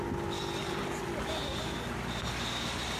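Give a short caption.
Steady low hum of a motorboat engine running.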